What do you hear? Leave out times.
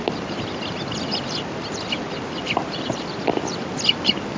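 Eurasian tree sparrows chirping faintly and sporadically, with scattered sharp taps and clicks.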